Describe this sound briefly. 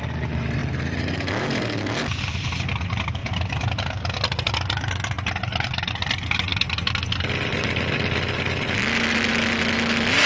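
Drag-race car engines at a dragstrip.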